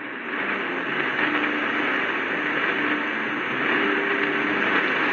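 Shortwave static hissing steadily from the RRS RS-661BT portable radio's speaker as it is tuned across the band, with faint low whistling tones under the noise.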